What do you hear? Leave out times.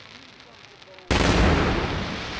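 Aerial firework shells bursting: faint crackling.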